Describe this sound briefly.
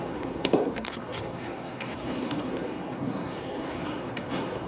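Small clicks and light scrapes of a thin steel wire and a brass plumbing fitting being handled in the fingers, as the wire is pushed through a drilled hole to hold a tapered bolt plunger in place.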